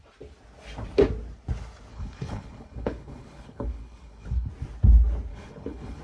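Bedding being handled on a mattress: a cotton sheet and a thick mattress topper rustling and flapping as they are spread out and smoothed, with several sharp flaps and soft thumps, the loudest flap about a second in and a heavy thump about four and a half seconds in. The sound cuts off abruptly about a second before the end.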